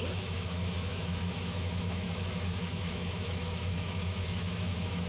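Kitchen range hood extractor fan running with a steady low hum and whoosh.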